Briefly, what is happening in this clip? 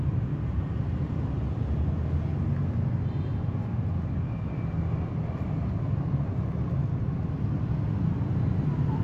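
Steady low rumble of road traffic.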